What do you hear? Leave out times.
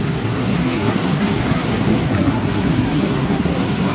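Ocean surf washing onto the beach.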